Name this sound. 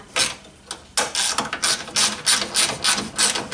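ratchet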